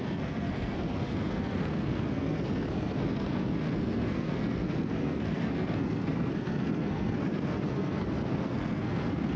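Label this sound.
motorcycle wind noise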